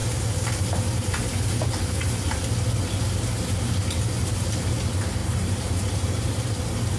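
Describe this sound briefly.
Tilapia fillets frying in oil in a hot pan, a steady sizzle.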